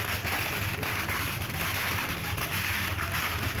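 Thin aluminium foil crinkling and crackling as hands fold and press it into a second layer around a food packet, in quick irregular crackles throughout.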